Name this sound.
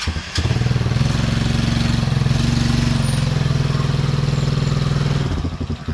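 motorcycle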